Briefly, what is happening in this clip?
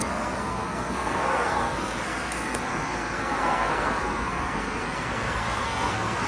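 Street traffic.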